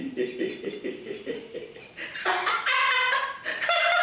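A man laughing in quick, rhythmic chuckles. About halfway through, higher-pitched laughter takes over.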